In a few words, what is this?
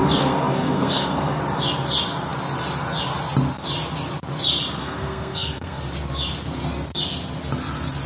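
straight razor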